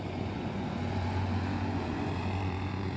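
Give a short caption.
Roadside highway traffic.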